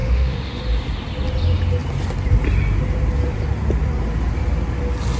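Outdoor ambience: an uneven low rumble with a faint, wavering hum, and a brief rustle near the end.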